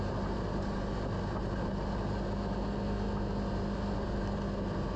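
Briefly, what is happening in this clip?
Kawasaki Teryx KRX side-by-side's parallel-twin engine running at a steady drone under a rushing noise.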